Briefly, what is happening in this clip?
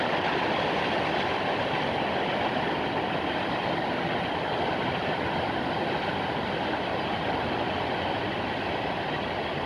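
Freight train cars rolling past on the rails, making a steady rolling rumble of steel wheels on track.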